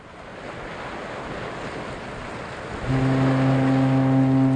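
Surf and wind fading in, then about three seconds in a ship's horn starts a long, steady, low blast over the waves.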